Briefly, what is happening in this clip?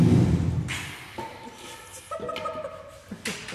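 ATV engine running.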